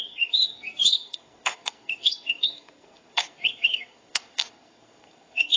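Budgerigar whistling and chirping in quick runs of short, high notes, with a few sharp clicks in between. The whistling pauses for about a second near the end, then starts again.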